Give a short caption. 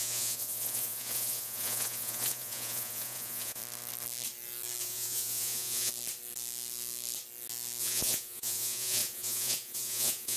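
A Jacob's ladder powered by a 15,000-volt neon sign transformer: a steady electrical hum under the buzzing, crackling high-voltage arc between copper rod electrodes.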